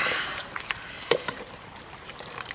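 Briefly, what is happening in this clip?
Broth sloshing and splashing in a metal cooking pot as it is stirred with a wooden spoon, with several sharp knocks of the spoon against the pot.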